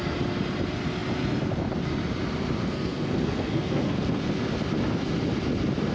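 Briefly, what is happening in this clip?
Honda CB400X motorcycle running at a steady cruise under a constant rush of wind and road noise, its engine tone drifting only slightly in pitch.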